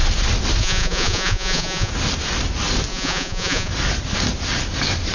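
Long fingernails scratching the fabric of a dress in quick, even rubbing strokes, about four or five a second.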